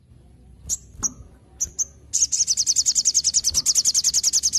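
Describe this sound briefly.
Sogok ontong sunbird singing: a few short, high chirps.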